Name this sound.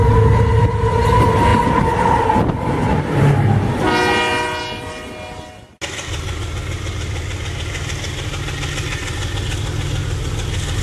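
diesel locomotive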